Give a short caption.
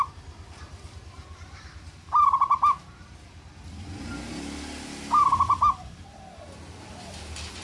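Zebra dove (perkutut) calling.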